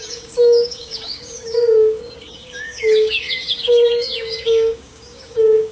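Several European fire-bellied toads calling in chorus: short, low, pure notes repeated about once a second, at slightly different pitches from more than one toad. Songbirds twitter above them.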